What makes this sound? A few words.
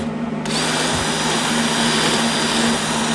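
die grinder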